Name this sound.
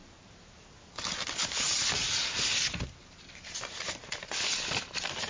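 paper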